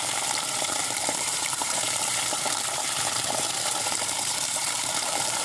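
Thin stream of spring water pouring steadily off a rock ledge and splashing, with a hand held in the falling water rinsing a small stone.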